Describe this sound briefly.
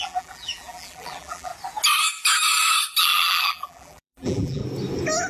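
Roosters crowing.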